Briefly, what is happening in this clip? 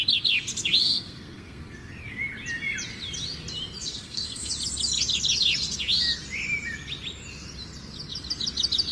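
Songbirds singing.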